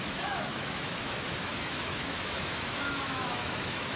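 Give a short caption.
Waterfall seen from behind its curtain of falling water: a steady, loud rush of water crashing down close by.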